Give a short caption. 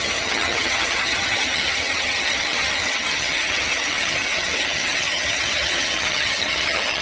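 Band sawmill blade cutting lengthwise through a large log: a steady, loud hiss of sawing over the running mill.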